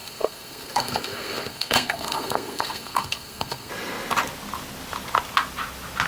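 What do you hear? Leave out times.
Black hard-plastic gashapon capsule being prised open by hand: scattered sharp clicks and snaps.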